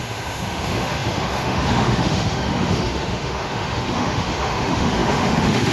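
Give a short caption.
An express train passes at speed on the next track.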